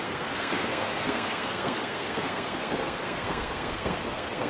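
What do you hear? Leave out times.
A steady rushing hiss.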